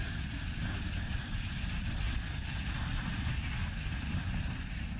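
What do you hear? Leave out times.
Blizzard wind buffeting the microphone: a deep, steady rumble under a hiss.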